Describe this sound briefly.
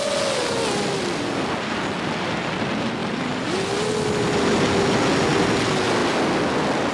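Motors and propellers of a heavy FPV drone on an 8S battery whining in flight, over a steady rush of propeller wash and wind. The pitch swings with throttle.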